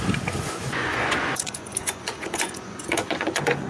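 A bunch of keys jangling, with a run of sharp metallic clicks through the middle as the keys are handled. A low steady hum starts near the end.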